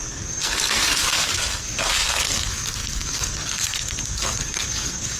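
Dry plant matter crunching and rustling in several irregular bursts, as brush or dry stalks are trodden or pushed through.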